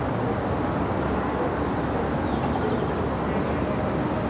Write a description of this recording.
Mountain between "Cerro la Conejera" and "San José de Bavaria" to the northwest of Bogotá. Environment close to the city, wind, birds, barking dogs, motorcycles, buses and cars traveling on the road in the distance.